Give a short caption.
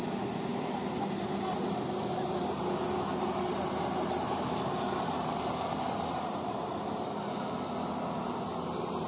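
Caterpillar 320D2 hydraulic excavator's diesel engine running steadily.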